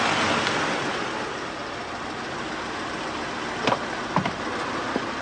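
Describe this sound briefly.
Street traffic.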